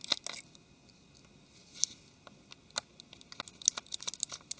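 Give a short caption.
Small precision screwdriver undoing the tiny case screws of a Samsung Galaxy S4's midframe, with fingers handling the phone: faint, irregular clicks and scratches from the bit working in the screw heads.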